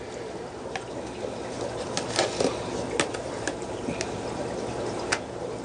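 A metal spoon scrapes and clicks against plastic food tubs as thick mashed potatoes are scooped and divided, giving a few sharp ticks. Under it runs a steady watery bubbling, the background water noise of aquarium tanks.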